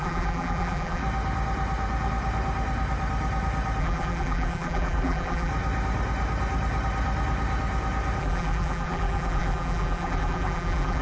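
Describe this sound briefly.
Sterling L7500 grapple truck's diesel engine running steadily with a steady whine from its hydraulic system while the Prentice knuckle-boom loader is worked.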